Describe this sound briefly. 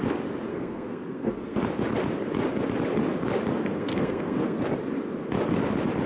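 Fireworks display.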